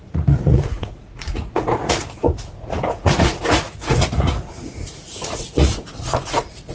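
Cardboard model-kit box and its paper instruction sheet being handled: irregular knocks, taps and rustling, with a sharp knock about half a second in and another about five and a half seconds in.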